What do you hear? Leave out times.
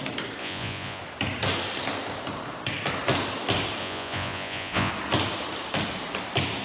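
Tap shoes striking the floor in a fast, continuous tap-dance rhythm, with heavier stamped accents standing out among the quicker taps.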